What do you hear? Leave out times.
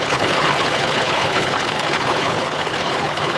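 Steady heavy rain in a thunderstorm, pattering on surfaces.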